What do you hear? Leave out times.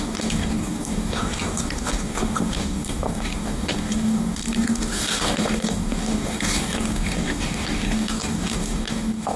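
Close-miked eating of fresh strawberries.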